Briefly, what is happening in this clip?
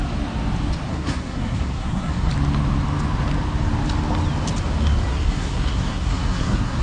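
Steady low engine hum of motor traffic, its pitch shifting now and then as vehicles pass.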